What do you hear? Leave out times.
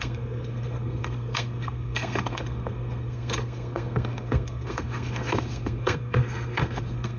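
Scattered plastic clicks and taps from handling a DJI remote controller and its spring-loaded phone clamp.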